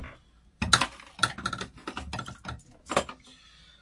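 PVC pipe fittings being handled and set down on a workbench: a string of separate plastic knocks and clatters, the loudest right at the start and another strong one about three seconds in.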